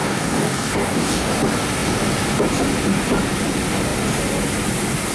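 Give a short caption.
Steam-hauled train running along the line: a steady rumble and hiss.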